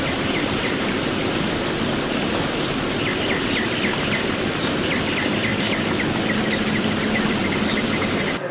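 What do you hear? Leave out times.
Steady traffic-like noise of a parking garage's ambience.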